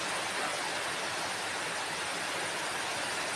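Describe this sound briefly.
Sardines in tomato sauce sizzling and simmering in a hot wok, a steady hiss.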